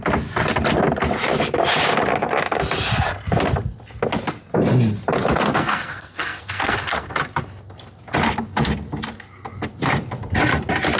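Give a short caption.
A rigid plastic dash cap being handled and pressed down over a cracked truck dashboard: irregular scraping, rubbing and knocking of plastic against the old dash, in short strokes with brief pauses.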